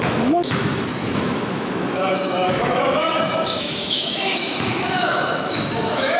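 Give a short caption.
Basketball game sounds in an echoing gym: a basketball bouncing on the court floor amid indistinct shouts and calls from the players.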